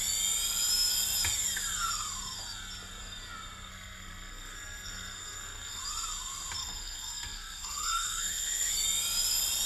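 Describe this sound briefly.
The electric motors of a DJI Phantom quadcopter whine as they are throttled on a test run after salt-water exposure. The pitch rises and falls several times.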